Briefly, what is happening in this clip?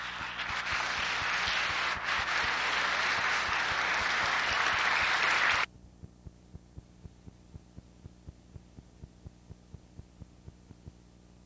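Audience applauding, starting with a few scattered claps and building to full applause.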